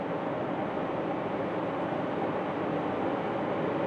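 Steady, even background noise with nothing standing out: room tone.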